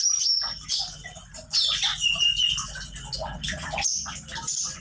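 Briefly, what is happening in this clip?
Male Van Hasselt's sunbird (konin) singing intensely: a rapid, unbroken stream of high-pitched chirps, twitters and short trills.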